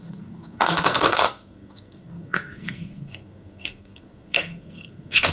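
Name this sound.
candy wrapper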